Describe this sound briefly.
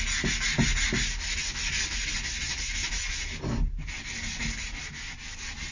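600-grit wet-and-dry sandpaper rubbed back and forth by hand over a steel axe head: a steady, scratchy, high-pitched rasping hiss that stops briefly a few times.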